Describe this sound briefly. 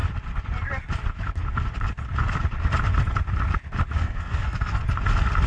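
Wind rumbling and buffeting across the microphone on a moving boat at sea, with scattered knocks and a faint steady high hum underneath.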